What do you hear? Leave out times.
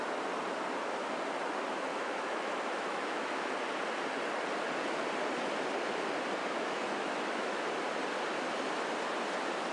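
Steady, even rushing of sea surf and churning water, without separate wave crashes standing out.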